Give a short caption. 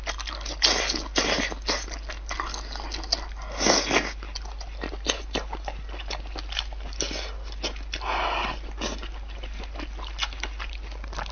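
Close-miked eating of noodles: slurping, chewing and wet mouth smacks come in short bursts with many small clicks in between, over a steady low hum.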